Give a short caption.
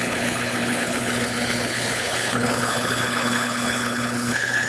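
Bandsaw running, its blade cutting a walnut blank, with a steady motor hum. The sound changes abruptly several times.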